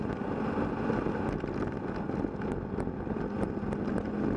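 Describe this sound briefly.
Kawasaki KLR650 single-cylinder motorcycle engine running steadily at a cruising pace on a dirt road, mixed with wind and road noise.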